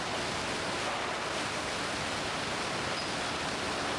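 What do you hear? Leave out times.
Steady, loud din of a crate-handling conveyor line running, an even rushing noise with no distinct knocks.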